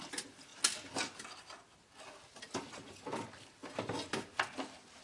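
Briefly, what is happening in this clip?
Rear muffler being worked off its rubber hangers and lowered from under the car: irregular metal clanks and knocks with short scraping sounds.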